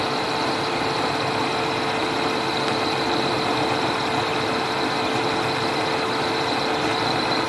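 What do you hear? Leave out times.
Mendel Max 2.0 3D printer running mid-print: a low, steady whirring hum from its fans and stepper motors.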